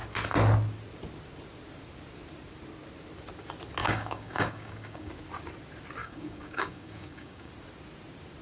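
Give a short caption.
Wooden jigsaw puzzle pieces knocking and clicking as they are fitted into a wooden tray.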